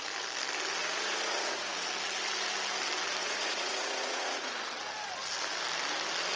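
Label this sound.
car engine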